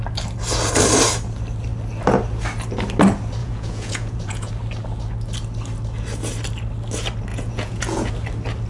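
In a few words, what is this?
noodle slurping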